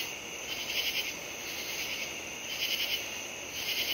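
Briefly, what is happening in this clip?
Night insects calling in chorus.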